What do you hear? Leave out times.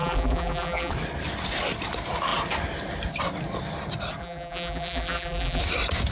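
Footsteps crunching on a gravel dirt road, with dogs scuffling and panting as they play-wrestle, over a low steady rumble.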